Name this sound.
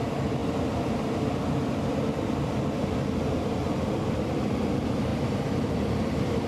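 blower door fan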